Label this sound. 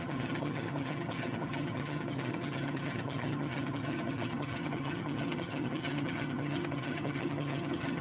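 washing machine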